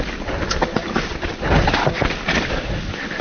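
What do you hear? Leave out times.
Canyon Torque full-suspension mountain bike descending a dirt trail: tyres rolling over dirt, leaves and loose stones, with frequent knocks and rattles from the bike over the rough ground.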